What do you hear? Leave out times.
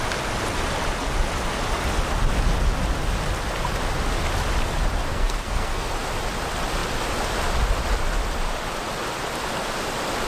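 Rushing creek water pouring over rocks and small cascades, a steady loud roar.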